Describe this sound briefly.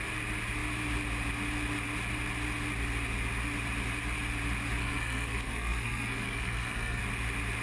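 ICP Savannah light aircraft's engine and propeller droning steadily.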